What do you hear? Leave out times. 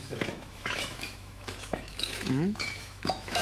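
Continuous, irregular clinking and crunching of hard debris such as glass and metal being walked over or shifted.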